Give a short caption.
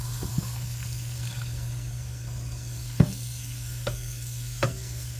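A pan of thin noodles boiling in water, a steady bubbling hiss over a steady low hum.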